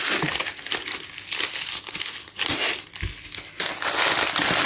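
Plastic wrapping and packing material crinkling as they are handled, in irregular bursts with a few sharp crackles and short quieter spells.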